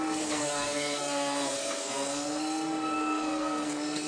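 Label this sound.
forestry mulcher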